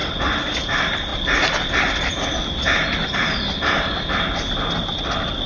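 A group's feet stepping and scuffing together on a concrete slab in a steady rhythm, about two to three steps a second. A steady high insect drone runs underneath.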